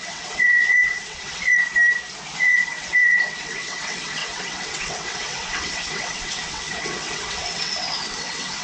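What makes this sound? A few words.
bird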